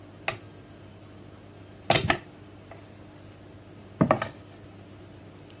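A cat's paws and a wand toy knocking and tapping against a plywood cat bed while the cat plays: one light tap about half a second in, a loud clatter of several knocks about two seconds in, and another short cluster about four seconds in.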